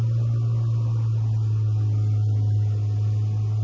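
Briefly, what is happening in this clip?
A steady low hum.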